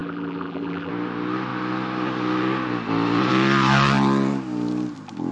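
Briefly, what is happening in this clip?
KTM 1090 Adventure R's LC8 V-twin engine, fitted with a Super Duke exhaust, being ridden hard. Its pitch climbs and drops again and again as it accelerates.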